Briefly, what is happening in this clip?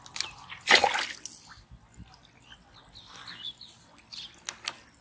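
Water splashing and dripping in short bursts.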